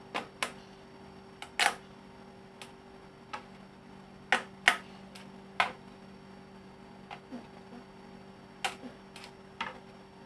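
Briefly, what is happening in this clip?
Curved wooden leg pieces knocking and clicking against each other and the wooden tabletop as they are fitted together by hand into an interlocking joint: irregular sharp wooden knocks, a few louder than the rest, over a steady low electrical hum.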